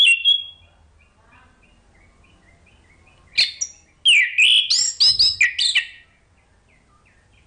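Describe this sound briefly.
Orange-headed thrush singing.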